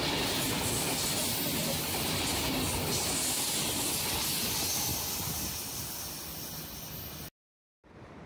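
Deutsche Bahn Intercity coaches rushing past at speed, a loud steady noise of wheels on rail and air that fades as the last coach goes by. It cuts off suddenly near the end, followed by faint wind on the microphone.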